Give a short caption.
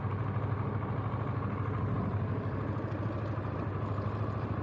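Motorcycle engine running at low speed, its revs rising and falling during slow manoeuvres.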